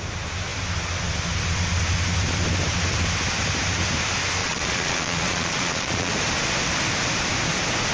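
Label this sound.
weir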